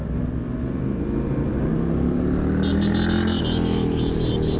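Ducati Nightshift's air-cooled L-twin, fitted with an aftermarket Orion exhaust, accelerating past with its pitch rising. From about three seconds in, a horn sounds in a series of short beeps.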